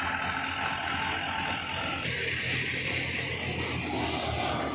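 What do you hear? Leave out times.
Tractor's diesel engine running steadily under load, driving a wheat thresher by belt, with the thresher's drum and fan whirring.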